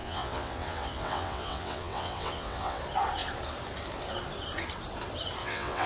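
Insects chirping: short high chirps repeating two or three times a second over a thin continuous high buzz. Near the end a few quick falling bird chirps come in.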